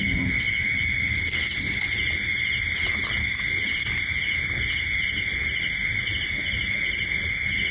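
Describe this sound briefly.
A dog whining and whimpering.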